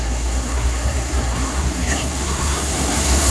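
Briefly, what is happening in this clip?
Diesel engine of a sugarcane-loaded Mitsubishi Fuso Canter truck pulling uphill under load, growing steadily louder as it approaches.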